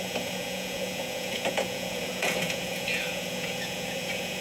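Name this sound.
room tone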